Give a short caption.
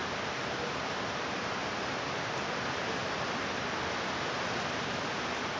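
Heavy rain pouring down in a steady, even hiss, with no thunderclap.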